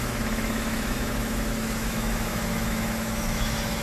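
Kia Bongo tow truck's engine idling: a steady hum with a low steady tone, heard from inside the cab.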